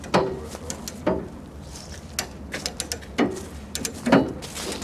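Steel bomb trolley's ratchet mechanism being worked, a metallic clunk with clicks about once a second.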